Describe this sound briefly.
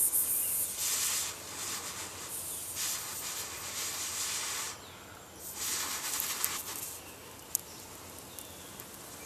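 Breath blown through a Fire Blowing-Tube, a small collapsible tube, into a tinder nest holding a char-cloth ember to fan it into smoke and flame.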